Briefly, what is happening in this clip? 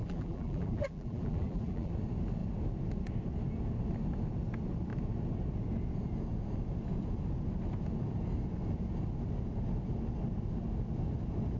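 Steady low rumble of jet engines and airflow, heard inside the cabin of an Airbus A330-200 on final approach with its flaps extended.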